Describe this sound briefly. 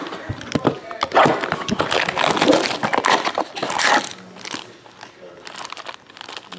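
Clear plastic wrap crinkling and tearing in irregular bursts as trading-card packs are unwrapped by hand.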